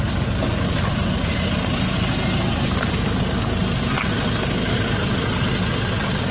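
Steady low rumble with a hiss over it, and a few faint clicks around the middle.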